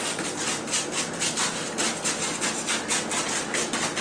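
Aerosol can of enamel spray paint being shaken, its mixing ball rattling in a steady rhythm of about four to five strokes a second.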